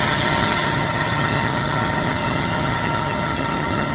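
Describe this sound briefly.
Sydney Trains Waratah Series 2 double-deck electric train pulling into the platform and slowing. A whine falls in pitch as it brakes, and wheels click over rail joints.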